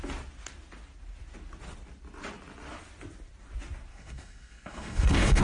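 Handling rustle and small knocks on a phone's microphone, then, about five seconds in, a loud tumbling crash as a person falls down a flight of stairs while holding the phone.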